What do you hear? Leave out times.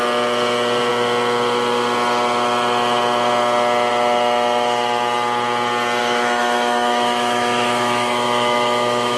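Shop Fox spindle shaper running steadily while a curved round molding is fed by hand past its cutter: a constant machine hum and whine with a light cutting hiss.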